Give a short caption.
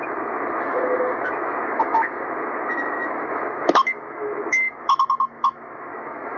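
Tecsun PL-880 shortwave receiver in LSB mode being tuned across the 40-metre amateur band: hiss and static from its speaker, narrowed to a telephone-like band by the sideband filter, with short whistling tones of carriers here and there.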